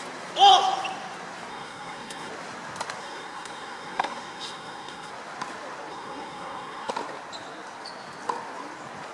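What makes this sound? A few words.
tennis ball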